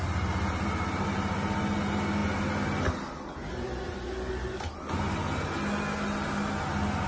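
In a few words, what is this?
robot vacuum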